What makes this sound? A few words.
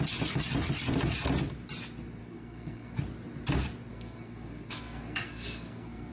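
whisk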